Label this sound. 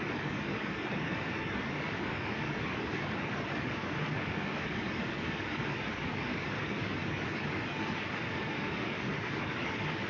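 factory machinery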